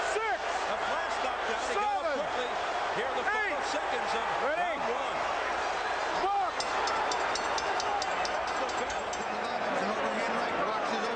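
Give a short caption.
Arena crowd noise at a boxing match: a steady, dense din of many voices with no breaks.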